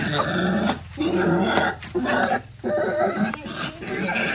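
Wild boar grunting and crying in a run of low calls about a second each, broken by short pauses, as it is caught and held.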